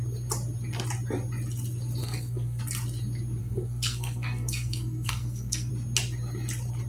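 Close-up chewing of a juicy Italian beef sandwich: irregular wet clicks and smacks of mouth and lips. A steady low hum runs underneath.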